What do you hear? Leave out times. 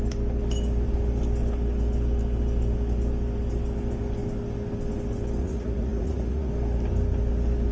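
Small hand tap turned by hand to cut threads into a diecast metal post: faint, scattered clicks and scrapes over a steady low hum.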